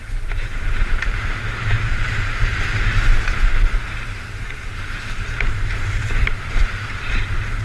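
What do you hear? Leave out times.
Continuous rushing noise and low drone of a camera riding fast along a rough forest dirt trail, with sharp knocks from the ground a few times.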